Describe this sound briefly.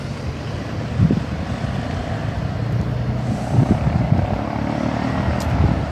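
A white minibus driving past.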